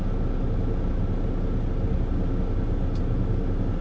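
Steady low rumble of an idling truck engine heard inside the sleeper cab, with one faint tick about three seconds in.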